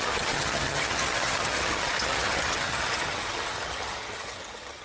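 Steady rain falling, an even hiss with a few faint drip clicks, fading out near the end.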